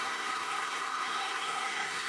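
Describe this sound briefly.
Handheld gas torch burning with a steady hiss while it heats a copper pipe end cap to sweat solder onto the joint.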